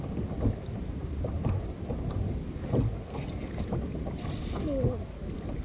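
Wind buffeting the microphone over water lapping against a plastic fishing kayak's hull, with scattered small knocks and a brief hiss about two-thirds of the way through.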